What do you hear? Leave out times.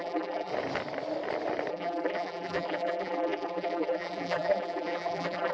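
Plarail battery-powered toy train running on plastic track: its small motor and gears whir steadily while the wheels rattle and click over the rail joints.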